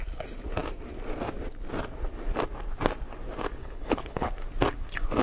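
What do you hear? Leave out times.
Close-up crunching and chewing of a mouthful of matcha-powdered ice: a rapid, irregular run of sharp crunches.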